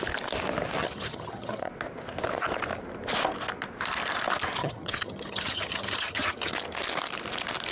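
Packaging of a trading-card box being handled and opened: the box sliding open, then a foil pack wrapper crinkling and tearing, with irregular sharp rustles and clicks that are thickest near the end.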